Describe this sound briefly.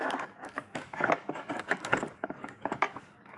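Fiberglass bumper being pried and pulled free of its fiberglass mold: irregular knocks, cracks and scraping as the cured part lets go of the mold.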